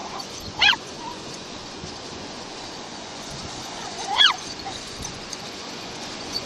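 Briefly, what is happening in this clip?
Dogs giving short, high-pitched barks and yips at irregular intervals, about a dozen in all.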